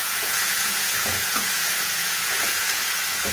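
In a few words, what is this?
frying food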